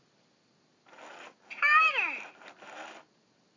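Big Hugs Elmo talking plush toy's voice from its built-in speaker: a short breathy sound, then one high vocal sound that glides down in pitch about one and a half seconds in, trailing off.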